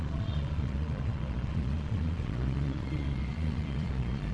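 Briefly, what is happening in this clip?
Road traffic of motorcycles and cars, under a steady low rumble of wind on the camera's microphone as the bicycle rides through.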